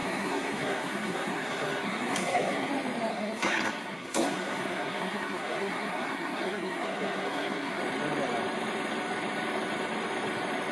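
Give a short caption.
Victor centre lathe running, a steady mechanical hum from its motor and gearing.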